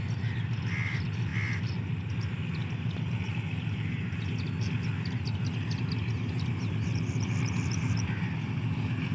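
Distant diesel locomotive approaching at the head of a coal train, a steady low engine rumble that grows slightly louder. Crows caw twice about a second in and twice more near the end, with faint small-bird chirps in between.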